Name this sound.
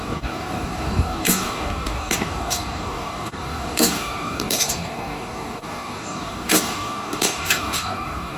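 bowling machine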